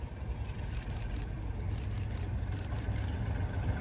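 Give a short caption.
Locomotive-hauled passenger train passing close by, led by a diesel locomotive.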